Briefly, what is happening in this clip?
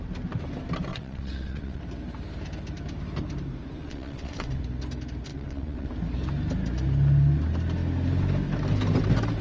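Jeep engine revving up and down as it drives through muddy flood water, heard from inside the cab.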